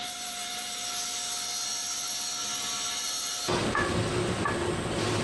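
Table saw running as it splits a melamine-faced particleboard panel in two: a steady high whine, turning into a fuller, lower noise about three and a half seconds in, with two light knocks.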